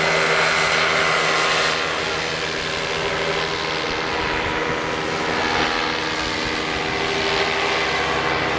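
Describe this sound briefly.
Paramotor engine and propeller running loudly and steadily.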